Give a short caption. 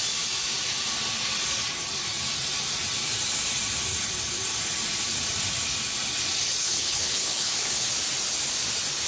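Steady hissing rush of air and running noise inside a moving train's locomotive cab, with a faint low hum underneath.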